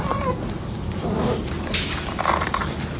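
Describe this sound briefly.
Several puppies whimpering with short, squeaky, wavering cries, mixed with scuffling and scratching as they clamber over each other in a plastic tub.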